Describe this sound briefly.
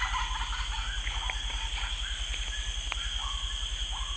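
Crickets and other night insects shrilling steadily.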